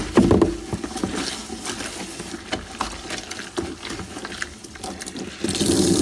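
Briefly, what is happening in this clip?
Water splashing and swishing in a bathtub as a hand rinses cleaning paste off the tub floor, with scattered sharp knocks and scrapes against the tub. The swishes come in irregular bursts.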